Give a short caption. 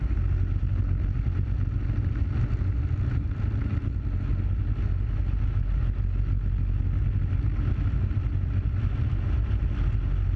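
Onboard sound of a Briggs & Stratton Animal single-cylinder four-stroke kart engine running steadily at high revs, with heavy wind rumble on the microphone.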